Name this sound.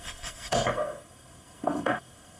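knife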